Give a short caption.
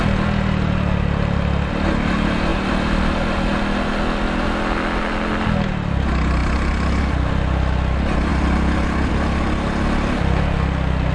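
Honda Cross Cub's single-cylinder four-stroke engine running while riding, its note stepping up and down in pitch several times as speed changes, over a steady rush of road and wind noise.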